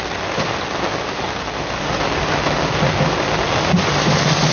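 Heavy rain falling in a steady hiss, with a single faint tap about four seconds in.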